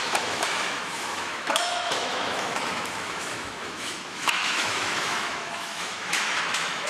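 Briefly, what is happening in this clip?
Ice hockey play on a rink: skates scraping the ice, with repeated knocks and thumps of sticks, puck and boards, and a few short shouts from players.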